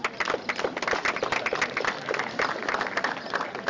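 Audience applauding: many hands clapping in a dense, uneven patter.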